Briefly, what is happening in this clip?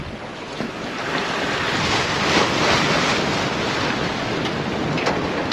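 Water rushing and splashing along the hull of a sailboat under way on a broad reach, with wind buffeting the microphone.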